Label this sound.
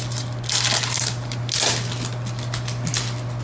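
card pack wrapper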